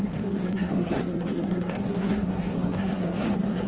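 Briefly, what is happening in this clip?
Forging-shop machinery running steadily: a constant low motor drone with a few faint light clicks on top.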